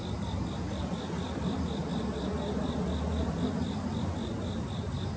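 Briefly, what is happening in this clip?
Insects trilling: a continuous high-pitched pulsing trill.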